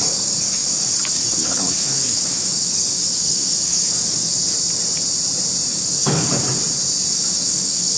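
Steady, high-pitched chorus of insects, a continuous shrill drone, with a few faint, brief low sounds beneath it about one and a half and six seconds in.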